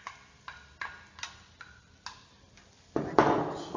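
Butter melting in a hot frying pan, crackling with scattered sharp pops. About three seconds in, a louder rush of sizzling as a wooden spatula pushes the butter across the pan.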